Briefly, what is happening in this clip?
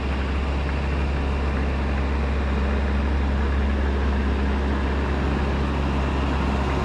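Skid steer loader's engine running steadily while it carries a basket of river stone on pallet forks.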